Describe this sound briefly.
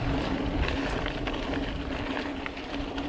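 Wind buffeting the microphone and knobby tyres rolling over a dirt trail as a mountain bike descends.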